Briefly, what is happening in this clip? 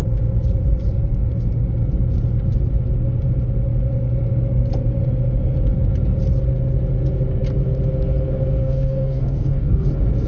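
Steady low rumble of a car driving on an unpaved dirt road, heard from inside the cabin: engine hum and tyre noise, with scattered sharp clicks.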